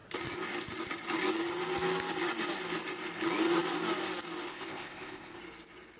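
Vidiem VStar mixer grinder running with its small steel jar, coarsely grinding garlic, dried red chillies, curry leaves and whole spices. The motor starts abruptly, runs for about six seconds, cuts out briefly and starts again near the end.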